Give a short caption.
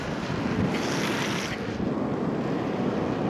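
Longboard urethane wheels rolling fast over asphalt, a steady roar mixed with heavy wind buffeting the microphone.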